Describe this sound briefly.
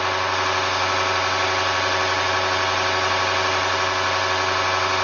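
Bosch diesel injection pump test bench driving a Bosch H-series inline injection pump at a steady speed under test: a loud, steady machine hum with a whine on top.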